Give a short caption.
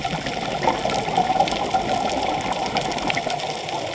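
Muffled underwater water noise heard through an action camera's waterproof housing.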